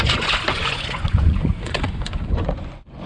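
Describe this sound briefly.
Sharp clicks and rattles of metal pliers working a hook out of a small fluke's mouth, over wind and water noise.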